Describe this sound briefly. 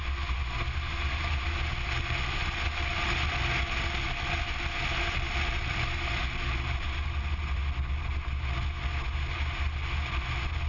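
Porsche 944 Turbo driven at an easy, steady pace, heard from a camera mounted outside on the front wing: steady wind rush on the microphone and tyre and road noise over the running engine, with no sharp revving.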